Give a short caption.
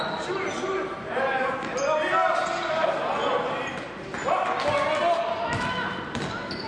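A basketball bouncing on a gym court, with players' voices calling out over it. The sound echoes through a large hall.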